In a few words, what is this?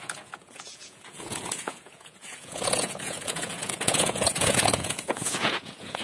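chukar partridge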